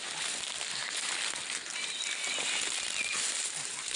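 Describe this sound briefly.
Dry grass and scrub rustling and crackling against the body and camera while pushing through dense undergrowth, with many sharp snaps of twigs and stems.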